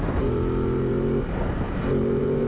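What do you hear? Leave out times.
Ducati DesertX Rally's 937 cc L-twin engine and exhaust at highway speed. It pulls in repeated short bursts.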